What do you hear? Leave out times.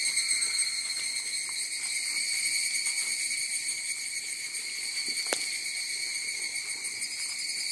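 Cicadas buzzing in a steady, high-pitched chorus.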